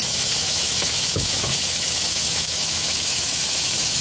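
Flour-coated chicken pieces deep-frying in a pot of hot oil: a steady sizzle of bubbling oil, with one brief knock about one and a half seconds in.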